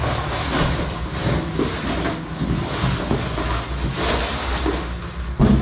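Cardboard box and plastic fan parts being handled: scraping and rustling as the fan head is slid out of its box, with a sharp knock right at the start and a few louder bumps near the end.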